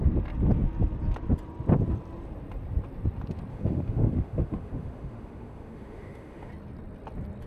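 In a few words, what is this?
wind noise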